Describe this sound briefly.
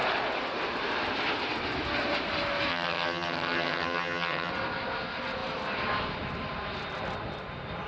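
Boeing 787-8's twin turbofan engines at takeoff power as the airliner rolls, lifts off and climbs past. A whine slowly falls in pitch.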